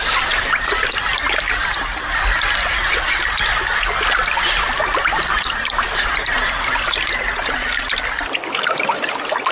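Shallow river water trickling and lapping, with many small drips and splashes, as a large anaconda moves through the shallows.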